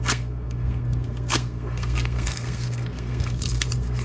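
Brown kraft packing paper crinkling and crackling as it is unwrapped from small parts by hand, with two sharper crackles about half a second and one and a half seconds in, over a steady low hum.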